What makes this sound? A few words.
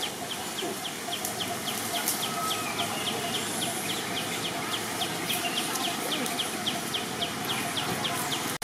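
insect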